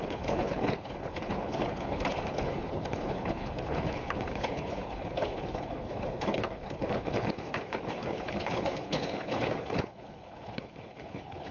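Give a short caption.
Onboard sound of a pulse jet ice sled running over lake ice.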